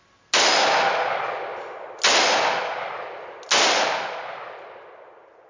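Three shots from a Smith & Wesson Model 438 Airweight snub-nose revolver (2-inch barrel) firing .38 Special +P 125-grain Remington Golden Saber hollow points, about a second and a half apart. Each loud report dies away slowly and is still fading when the next shot comes.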